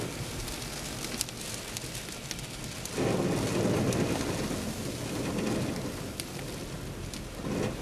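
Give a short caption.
Heavy rain on a car's windshield and body, heard from inside the moving car as a steady wash of noise with irregular louder surges.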